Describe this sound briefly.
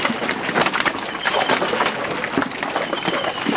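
Elephants walking through forest undergrowth: steady irregular crackling and snapping of brush, twigs and leaves under their heavy footsteps.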